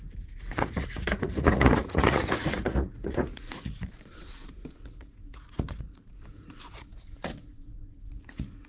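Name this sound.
paper bag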